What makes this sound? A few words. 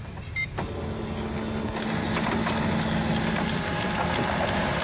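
laser printer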